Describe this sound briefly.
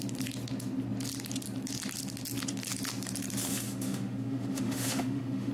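Foil wrapper of a Pokémon trading card booster pack crinkling and crackling as it is handled and opened by hand.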